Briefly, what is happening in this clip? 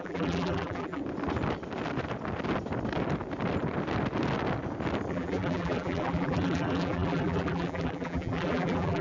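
Wind buffeting a microphone held out of a moving train's carriage window, in irregular gusts over the train's running rumble.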